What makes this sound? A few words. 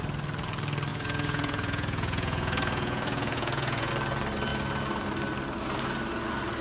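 helicopter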